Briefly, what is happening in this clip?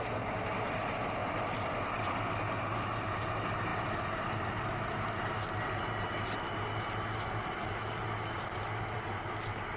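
DR class 118 diesel-hydraulic locomotive hauling a loaded timber train: a steady engine drone and wagon rumble, fading steadily as the train pulls away.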